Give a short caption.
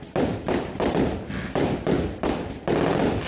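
Aerial firework shells bursting in a quick string of sharp bangs, each trailing off.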